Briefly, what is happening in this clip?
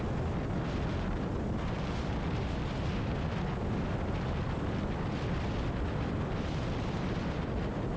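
Wind rushing over a helmet-mounted microphone while riding a Zero electric motorcycle at highway speed, about 66 mph. A steady, loud rush with no engine note.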